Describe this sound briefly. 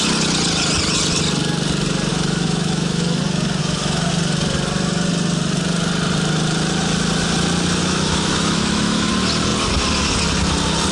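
Go-kart's small engine running hard just behind the driver, its pitch rising and falling over and over as the kart accelerates out of corners and lifts off into them.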